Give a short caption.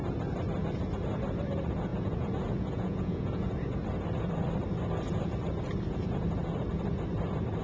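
Steady low noise of a jet airliner's cabin in flight: engine and airflow noise, heaviest in the bass, unchanging throughout.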